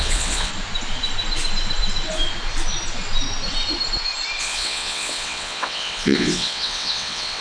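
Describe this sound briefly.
Woodland ambience with small birds chirping and calling in short high notes.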